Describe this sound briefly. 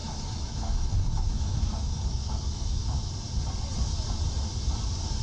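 BR Standard Class 9F 2-10-0 steam locomotive 92212 drifting in with a steady hiss of steam over a low rumble. The hiss grows a little louder as the engine comes closer.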